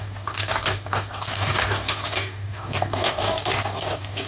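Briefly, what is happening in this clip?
A person eating a crab boil meal: chewing.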